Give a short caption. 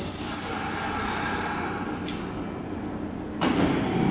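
Kintetsu 1252 series electric train braking into a station.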